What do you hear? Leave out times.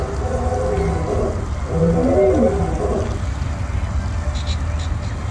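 Recorded dinosaur calls played from the exhibit's loudspeakers beside the life-size sauropod models. There are three low calls.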